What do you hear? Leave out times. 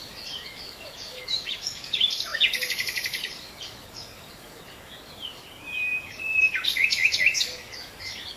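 Birdsong.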